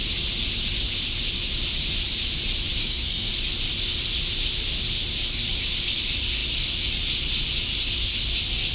新福里, Guanshan Township - Cicadas sound
Cicadas sound, Traffic Sound, Small towns
Taitung County, Guanshan Township, 7 September 2014, 10:41